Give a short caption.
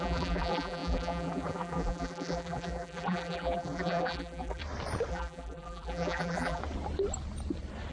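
Low rumbling wind and handling noise on a body-worn camera microphone, with a few brief higher rustles.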